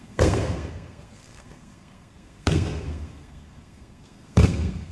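Three loud slaps of an aikido partner's breakfalls (ukemi) landing on tatami mats, about two seconds apart, each echoing briefly.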